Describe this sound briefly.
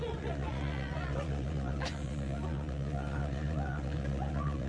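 A car engine running steadily at an even pace, with no revving. Faint talk from people around it lies underneath.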